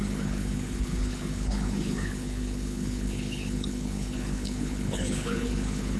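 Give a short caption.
Steady low electrical hum with a constant layer of hiss from the sound system, with no speech; a few faint, brief small sounds are scattered through it.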